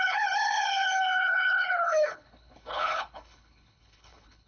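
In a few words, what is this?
rooster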